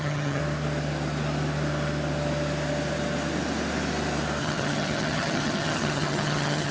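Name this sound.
fire truck engine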